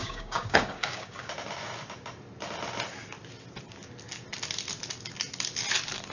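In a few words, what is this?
foil wrapper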